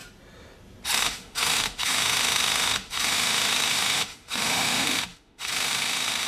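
Traxxas Revo 3.3's nitro engine spun over by its starter in about seven short bursts of half a second to a second each, priming it to draw fuel up into the carburetor without firing.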